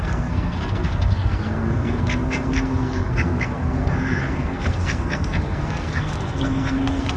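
Mallard ducks quacking now and then over a low steady rumble.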